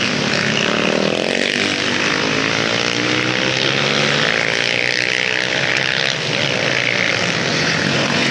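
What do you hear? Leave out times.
Several supermoto motorcycles racing on track, their engines revving up and down as the riders accelerate, brake and corner, with the pitch rising and falling as bikes pass.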